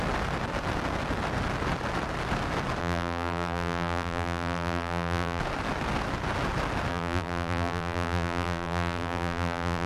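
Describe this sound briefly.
Heavy rain falling steadily and evenly, with no letup.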